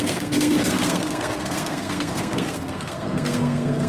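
Car engine and road noise heard from inside the cabin as the car drives slowly; the engine note shifts about three seconds in.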